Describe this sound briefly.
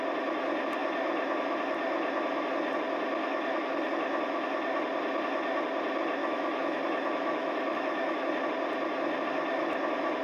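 DCC sound decoder in an LGB G-scale SD40 model diesel locomotive playing a diesel engine idling sound through the model's small speaker: a steady, thin rumble with little bass.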